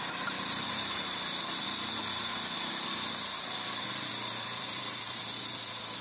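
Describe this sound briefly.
Sawmill band saw running and cutting lengthwise through a log: a steady, loud, high-pitched machine noise.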